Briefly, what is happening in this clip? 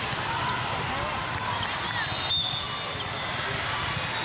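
Busy, echoing hall during an indoor volleyball tournament.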